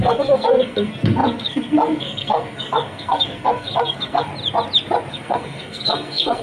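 Mother hen clucking in short, low, evenly repeated clucks, about three a second, while her newly hatched chicks peep in quick, high, falling chirps.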